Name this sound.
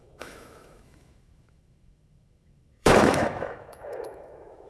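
pistol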